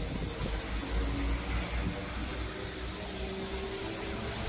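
Class 172 Turbostar diesel multiple unit pulling away under power, its underfloor diesel engines running with a heavy low rumble and a steady high whine, the engine note rising slightly near the end.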